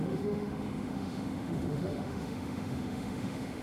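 A boat's engine running with a steady low drone as the boat comes in to the quay, with people's voices talking over it.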